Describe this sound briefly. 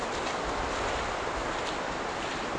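Muddy storm runoff flowing steadily in a broad shallow sheet over a flooded dirt street, with wind rumbling on the microphone.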